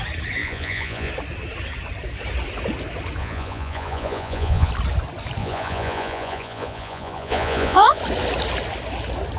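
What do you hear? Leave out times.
Steady wash of surf and wind on the microphone.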